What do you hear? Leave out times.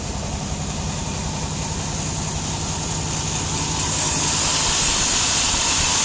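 Band sawmill running without cutting.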